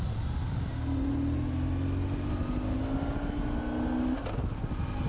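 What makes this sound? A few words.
motorcycle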